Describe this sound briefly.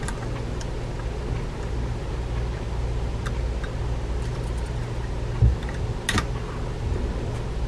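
Sparse, light clicks and ticks of a metal pick and small reel parts against a metal reel plate as a popped-off spring is worked back onto its post, over a steady low hum.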